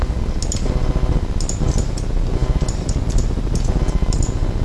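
Computer mouse button clicking: a string of light, short clicks at uneven intervals as edges of a 3D model are picked one by one.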